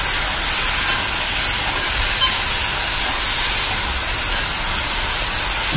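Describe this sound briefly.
Low, steady sizzling of chopped, boiled banana stem frying in the oil tempering in a wok as it is stirred with a metal spatula, with a few faint scrapes of the spatula.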